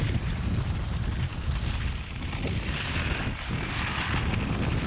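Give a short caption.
Heavy wind rushing over the microphone during a fast downhill run on wooden forest skis, with the skis and a towed pulk scraping over a frozen, rutted snowmobile track.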